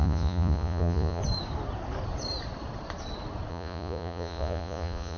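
Japanese white-eyes (mejiro) giving short, thin, high chirping calls several times, over a steady low rumble of background noise.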